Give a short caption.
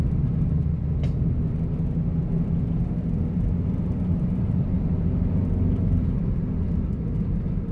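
A car driving along a road: a steady low rumble of engine and road noise.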